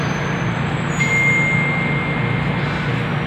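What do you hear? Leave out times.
Steady background noise.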